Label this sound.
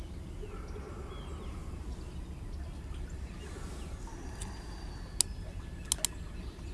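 ambient outdoors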